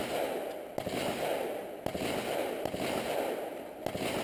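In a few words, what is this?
rifle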